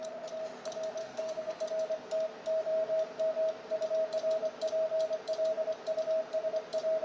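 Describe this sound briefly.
Morse code on an HF amateur radio transceiver in CW mode on the 17-metre band.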